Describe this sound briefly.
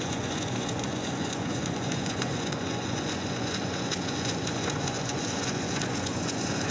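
Shielded metal arc (stick) welding on steel pipe: the arc of a 7018 electrode crackles and sizzles steadily through a cover pass.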